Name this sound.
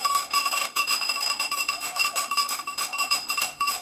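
markers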